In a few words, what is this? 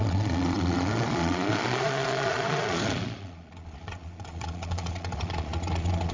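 dragster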